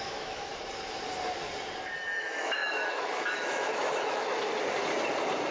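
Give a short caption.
South Shore Line electric multiple-unit commuter train approaching on a curve. A quiet, high, steady squeal, likely from the wheels on the curve, comes first.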